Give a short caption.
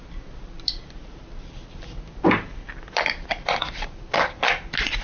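A plastic bottle and its cap being handled over drinking glasses.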